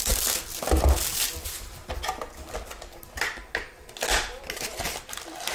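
Hands handling and opening a plastic-wrapped Panini Spectra card box: a brief rustle of wrap near the start, a couple of thumps about a second in, then scattered clicks and knocks of cardboard.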